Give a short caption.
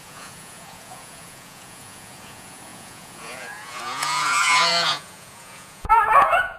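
A series of animal calls.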